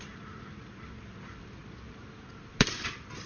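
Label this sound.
BB pistol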